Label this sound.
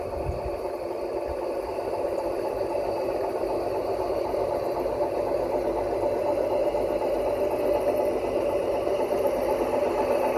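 model locomotive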